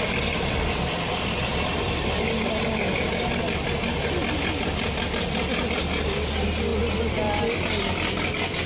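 Military cargo truck's engine running as the truck rolls slowly closer: a steady low rumble with a rapid, even clatter that comes in about two seconds in and grows.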